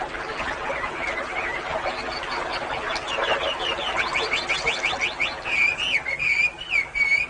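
A steady chorus of frogs with a bird singing over it: a fast run of short descending notes about three seconds in, then looping whistled phrases that stop near the end.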